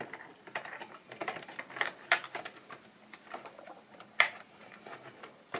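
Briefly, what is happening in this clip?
Irregular light clicks and taps from a hand handling and nudging a model railway diesel locomotive on its track.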